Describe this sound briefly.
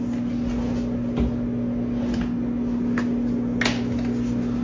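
Microwave oven running with a steady hum, with scattered light clicks and knocks of spice jars, shaker lids and a plastic bowl being handled.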